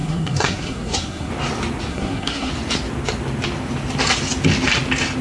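Paper cutouts and masking tape handled by hand: faint scattered rustles and crinkles of paper with short tearing sounds from the tape, coming quickest about four and a half seconds in.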